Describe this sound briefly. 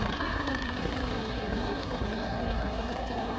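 The Hythe ferry Hotspur IV's diesel engine running steadily under way, a low continuous rumble that slowly fades as the boat draws away.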